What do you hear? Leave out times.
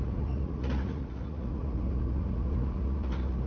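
Scania N230UD Enviro400 double-decker bus's five-cylinder diesel engine running under way, heard from inside the saloon.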